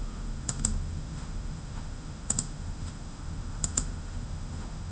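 Computer mouse button clicked three times, each a sharp double tick of press and release, over a low steady hum.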